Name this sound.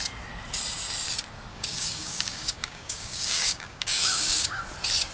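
spray paint can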